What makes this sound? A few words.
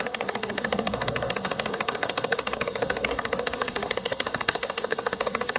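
steam engine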